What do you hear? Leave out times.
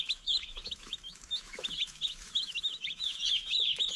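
A brood of young meat chicks peeping without a break: a dense stream of short, high cheeps overlapping one another.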